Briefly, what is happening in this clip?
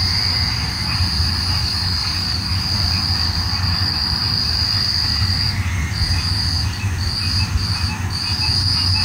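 Steady, high-pitched trilling of an outdoor insect chorus.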